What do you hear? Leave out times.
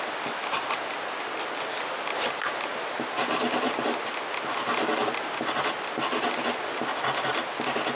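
Wooden graphite pencil scratching faintly across a sheet of paper in runs of short strokes, with brief pauses between runs, as block numbers are outlined and shaded.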